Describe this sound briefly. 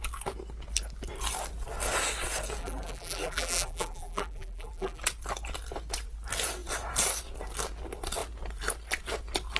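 Close-miked crunching and chewing of a crispy breaded fried chicken cutlet, the coating crackling in quick, dense bursts of small cracks as pieces are torn and bitten.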